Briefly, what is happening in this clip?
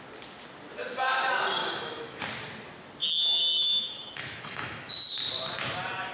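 Volleyball players shouting and calling to each other in an echoing gym, with scattered ball bounces and thuds on the hardwood floor.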